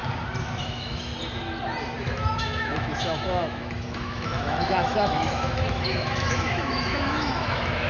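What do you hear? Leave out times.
Basketball bouncing on a hardwood gym court amid the talk and shouts of spectators and players, echoing in a large hall, over a steady low hum.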